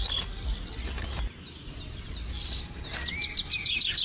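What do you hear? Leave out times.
Small birds chirping, with repeated fast trills, over scattered light clicks and scrapes from a tiny metal hoe blade dragging through soil.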